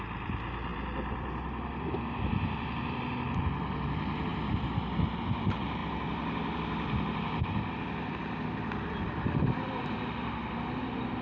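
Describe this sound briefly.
Diesel engine of a loaded Hino FM truck running steadily as the truck crawls over rough ground, its pitch rising and falling slightly. Gusts of wind buffet the microphone with scattered thumps.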